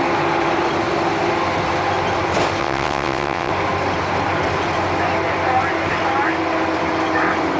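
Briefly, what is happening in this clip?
Bus interior while driving: the engine and the road noise run steadily, with a low hum and a few held whining tones, and voices are faintly heard in the background.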